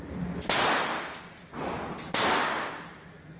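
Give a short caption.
Gunshots echoing in an indoor shooting range.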